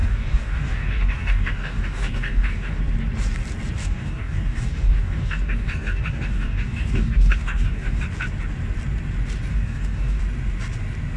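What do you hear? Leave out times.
Steady low rumble of a moving car heard inside the cabin.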